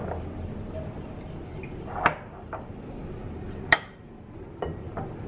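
Spatula stirring and scraping in a glass mixing bowl, with several sharp clinks of glassware; the loudest clink comes about four seconds in.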